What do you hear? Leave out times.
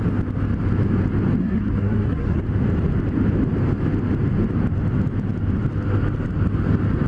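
Honda CG 150 Fan's single-cylinder four-stroke engine pulling away.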